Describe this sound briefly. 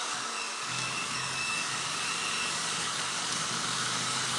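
Electric drill running steadily, its spinning twist bit held sideways against a fish and scraping off the scales, a continuous whir with scraping and a slight wavering in pitch. The fish is still partly frozen on this side.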